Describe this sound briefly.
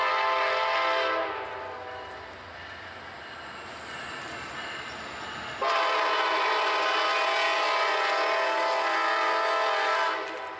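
EMD SD70M diesel locomotive's multi-chime air horn sounding a series of blasts.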